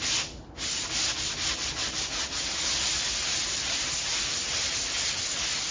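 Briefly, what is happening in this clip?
Sandpaper on a hand sanding pad rasping back and forth over cured Bondo body filler in repeated strokes.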